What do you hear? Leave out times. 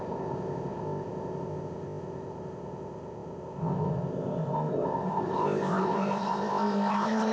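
Turbocharged Honda K20A2 four-cylinder in an EK Civic running under load on a Dynapack dyno.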